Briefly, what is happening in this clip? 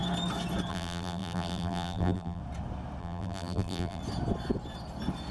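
Komatsu D65P crawler bulldozer working under load as it pushes dirt: a steady diesel engine drone with its steel tracks clanking throughout.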